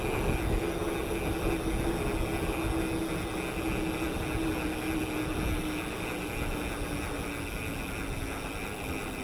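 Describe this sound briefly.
Mountain bike rolling along a dirt trail: tyre rumble and wind noise on the camera.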